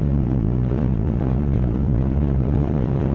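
Yamaha YZF-R125's single-cylinder four-stroke engine running at a steady cruise, with wind rushing over the microphone.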